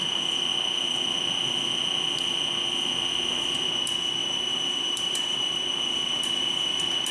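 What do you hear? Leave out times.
Snack pellet extruder and its belt-driven die cutter running: a steady high-pitched whine over even machine noise, with faint ticks now and then.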